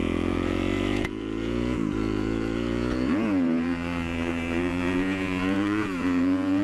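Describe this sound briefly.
Sportbike engine revving hard under acceleration.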